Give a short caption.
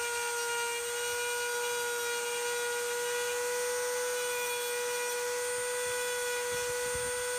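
Dremel rotary tool with a small abrasive stone running at high speed, grinding the acrylic of an orthodontic Bionator appliance.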